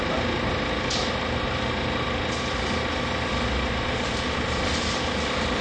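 Steady mechanical hum of a ship's bridge simulator room, with a few faint clicks.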